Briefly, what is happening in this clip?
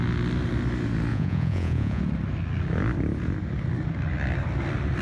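Motocross dirt bike engines revving up and down as the bikes race over a dirt track.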